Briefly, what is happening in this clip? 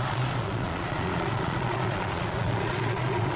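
A motor running steadily in the background, a low even drone with a light hiss over it.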